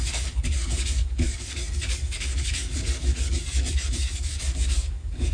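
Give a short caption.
A rag rubbing back and forth along the bare fretboard and frets of an Epiphone Casino guitar, cleaning it with the strings off. The rubbing is faint and steady.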